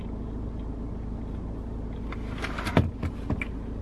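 Steady low hum of a car's engine heard from inside the cabin, with a few sharp clicks and a thump about three seconds in.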